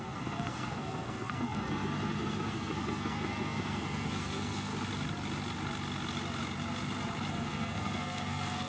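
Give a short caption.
Heavy diesel engines of a tipping dump truck and crawler bulldozers running steadily.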